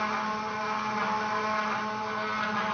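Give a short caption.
CNC router spindle running with a steady whine.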